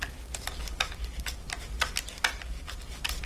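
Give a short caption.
Screwdriver turning screws in the housing of a 1950s Wahl barber hair clipper while it is handled, giving irregular small metal-on-metal clicks and scrapes, with a steady low hum underneath.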